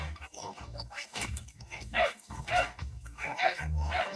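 Presa Canario puppy barking in short yaps, about two a second, as it grips and tugs a jute bite pillow. A low rumble comes and goes underneath.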